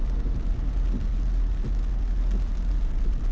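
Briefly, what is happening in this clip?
Car driving, heard from inside the cabin.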